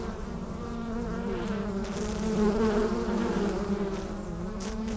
Berlin, Alter Garnisonsfriedhof, cemetery, busy bees on a sunny afternoon in early spring
(Sony PCM D50, Primo EM172)